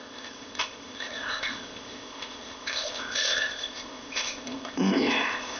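Scattered light metallic clinks and rattles of a brake caliper and the wire it is being hung from, with a small cluster of clatters about three seconds in and a louder scrape about five seconds in.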